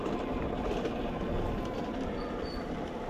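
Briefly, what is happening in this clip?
Off-road riding on an Arctic Leopard electric bike: wind buffets the microphone while the tyres and frame rattle and clatter over rough ground.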